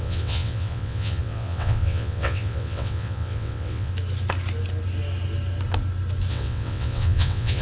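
Football trading cards and a card pack being handled: scattered clicks, slides and rustles over a steady low hum.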